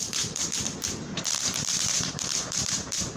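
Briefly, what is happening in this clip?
A Jellybeans ground-fountain firework burning and spraying sparks.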